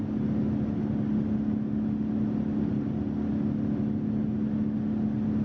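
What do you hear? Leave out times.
Cabin noise of a Boeing 787-9 climbing after takeoff. The Rolls-Royce Trent 1000 turbofans give a steady drone: a low hum of two held tones over an even rush of airflow.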